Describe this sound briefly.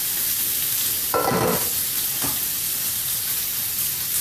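Garlic, ginger and red onion sizzling steadily in a little oil in a nonstick frying pan.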